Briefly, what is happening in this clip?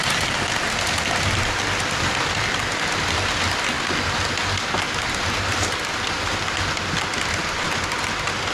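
HO scale model train running on KATO Unitrack.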